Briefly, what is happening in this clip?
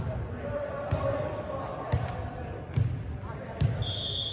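Volleyball bounced several times on a hardwood gym floor.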